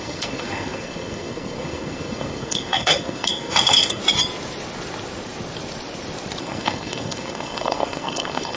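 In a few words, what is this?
pot lid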